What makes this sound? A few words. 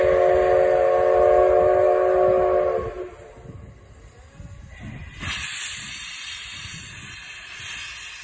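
steam locomotive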